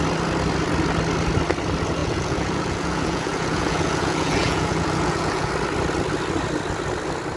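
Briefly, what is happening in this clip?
A vehicle engine running steadily on the move.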